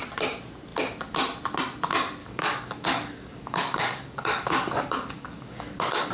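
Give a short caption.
Silicone pop-it fidget toy bubbles pressed in with fingertips, giving a run of sharp pops.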